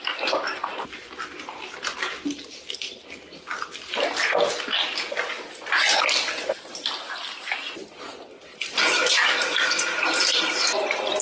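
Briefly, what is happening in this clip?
Water splashing as it is poured and rubbed over a cat's wet fur by hand, in uneven bursts.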